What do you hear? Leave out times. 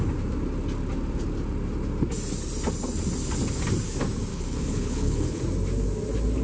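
LiAZ-5293.60 diesel city bus heard from inside while driving: steady engine drone and road rumble.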